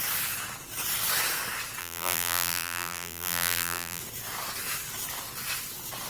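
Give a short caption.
Steel float scraping across a fresh cement plaster finishing coat in a steady run of short strokes, smoothing the surface.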